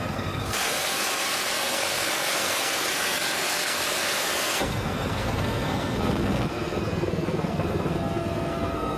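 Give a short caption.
UH-1Y Venom helicopter heard from inside the cabin.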